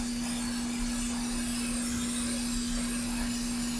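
Hot air rework station blowing on a circuit board to melt the solder on a connector: a steady rush of air with a constant hum underneath.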